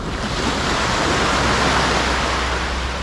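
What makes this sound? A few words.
sea waves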